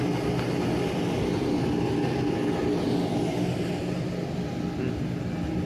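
A steady mechanical drone with several fixed low tones, like an engine or machinery running at an even speed.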